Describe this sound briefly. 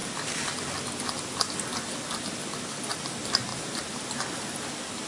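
A Himalayan cat chewing its food: faint, irregular small clicks over quiet room hiss.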